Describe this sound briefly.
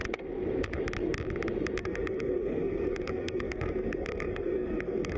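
Steady rush of wind and road noise from a road bicycle ridden at race speed, picked up by a GoPro Hero 3+ action camera, with many sharp clicks and rattles scattered throughout.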